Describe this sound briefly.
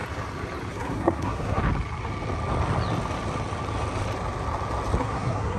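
Wind rushing over the microphone of a moving motorcycle, with the bike's engine running steadily underneath.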